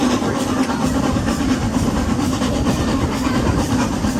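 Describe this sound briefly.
Steady rumble of a heritage steam-hauled train's carriage running on the track, heard from inside the moving carriage.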